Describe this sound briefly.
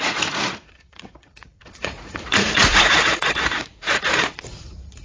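Metal hand tools and steel bolts clinking, rattling and scraping in irregular bursts.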